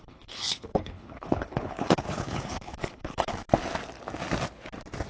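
A knock at the start, then the plastic shrink wrap on a trading-card hobby box crinkling and crackling in irregular bursts as hands pick at it and peel it off.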